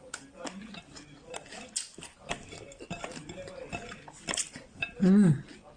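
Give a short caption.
Close-up chewing of a raw vegetable salad of cucumber, tomato and red pepper, with scattered small crunches and clicks of pieces being picked from a plate.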